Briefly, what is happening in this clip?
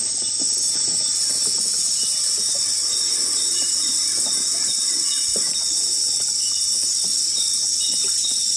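Steady high-pitched chorus of insects in flooded rainforest, with short chirps repeating at an even pace just below it.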